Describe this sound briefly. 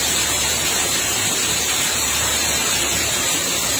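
Heavy rain and muddy floodwater rushing past, a steady wash of water noise with no breaks.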